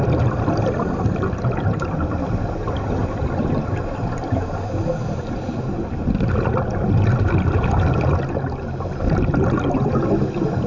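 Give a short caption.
Muffled underwater rumble and gurgle of scuba divers' exhaled bubbles and regulator breathing, picked up by a submerged camera.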